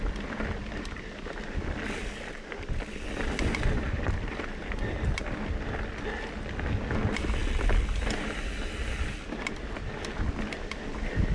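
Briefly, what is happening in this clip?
Wind buffeting the microphone of an action camera while a Trek Top Fuel mountain bike rolls over dirt singletrack, with tyre rumble and scattered clicks and rattles from the bike.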